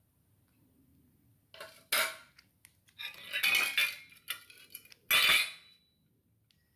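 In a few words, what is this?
metal bowl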